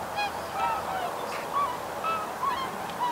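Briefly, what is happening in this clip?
A flock of geese honking, many overlapping calls throughout.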